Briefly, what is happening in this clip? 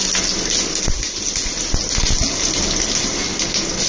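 Crushed garlic and mustard seeds sizzling in hot oil in a steel frying pan.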